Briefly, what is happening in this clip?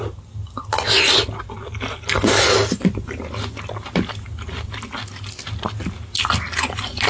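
Close-miked chewing and crunching of breaded, deep-fried pork cutlet with curry and rice.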